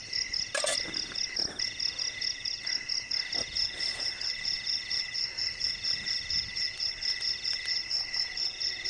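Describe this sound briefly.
Night insects trilling steadily, several high, pulsing trills at different pitches overlapping in a continuous chorus.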